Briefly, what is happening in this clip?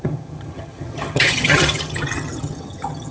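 Water poured from a pitcher into a textured metal jar standing on a glass-platform kitchen scale.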